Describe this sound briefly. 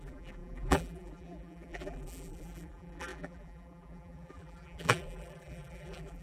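BMX bike on a concrete skatepark: four sharp knocks as the wheels drop and land.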